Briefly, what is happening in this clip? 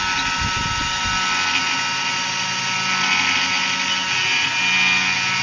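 300 W spindle of a home-built CNC router whining steadily as a 3 mm flat end mill cuts a 1 mm deep groove in a wooden board at a slow feed (240 mm/min), with the rasp of the cut underneath. A lower hum from the axis stepper motors shifts pitch and drops out now and then as the cutter changes direction.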